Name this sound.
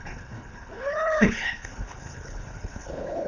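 cat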